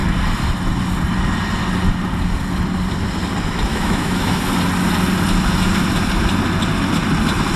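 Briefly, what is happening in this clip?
Rice combine harvester's diesel engine running steadily: a constant hum with a broad mechanical noise over it.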